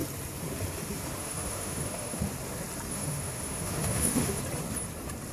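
Surf washing and breaking around rocky shoreline, a steady rushing of water.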